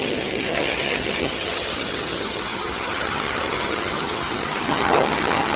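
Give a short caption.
High-pressure water jet from the spray gun of a Palada 20M36-7.5T4 pressure washer (7.5 kW, 230 bar) blasting onto the ground.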